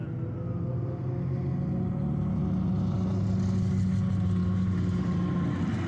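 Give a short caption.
Modified cruise cars' engines rumbling continuously as they roll past.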